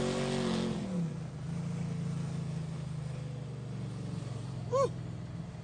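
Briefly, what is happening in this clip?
Supercharged 1995 Chevrolet Impala SS's 5.7-litre V8 heard from inside the cabin while driving. It starts at a steady low drone.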